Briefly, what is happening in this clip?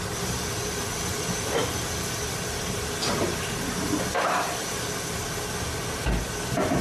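A pot of boiled elbow noodles being drained: a few metal pot clanks.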